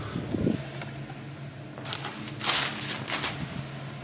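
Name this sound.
handling noise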